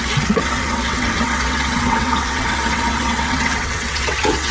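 Bathroom tap running steadily into a sink while he rinses up after shaving, with a few small splashes.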